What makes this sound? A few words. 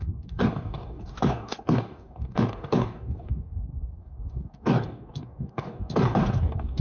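pistol reloading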